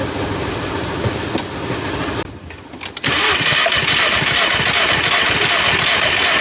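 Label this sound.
car starter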